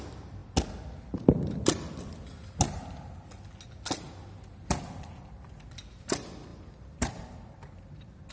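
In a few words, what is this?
carpet tool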